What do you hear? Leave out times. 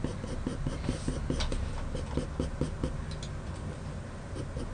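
Coloured pencil scratching on paper in quick, short, repeated strokes as fur lines are drawn.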